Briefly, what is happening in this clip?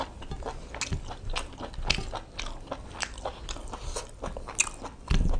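Close-miked chewing and lip-smacking of a person eating spicy mutton intestine (boti) and khichdi by hand, a dense run of wet mouth clicks.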